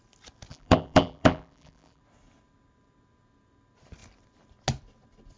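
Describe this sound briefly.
Sharp knocks and taps of trading cards and a clear plastic card holder being handled and set down on a tabletop by a gloved hand.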